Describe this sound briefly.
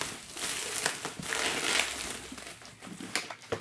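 Packaging rustling and crinkling as a parcel is unpacked by hand.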